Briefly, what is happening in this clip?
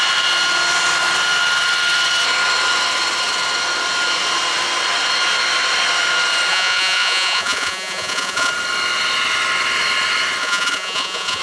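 Steady high-pitched whine of jet turbine engines over an even rushing noise.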